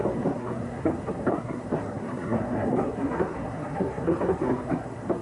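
Freight cars rolling past close by, with a steady rumble and irregular clicking and knocking of steel wheels on the rails, several knocks a second.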